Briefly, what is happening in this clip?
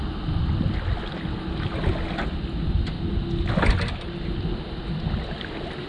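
Wind buffets the microphone while the longtail mud motor's shaft and tail are handled against the aluminium jon boat, giving a few knocks and clunks.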